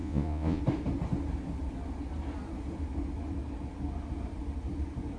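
British Rail Class 313 electric multiple unit running, heard from inside the passenger saloon: a steady low rumble with a quick run of clacks in the first second and a half as the wheels pass over track joints.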